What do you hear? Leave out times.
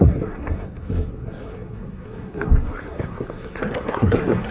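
Kayak paddle strokes.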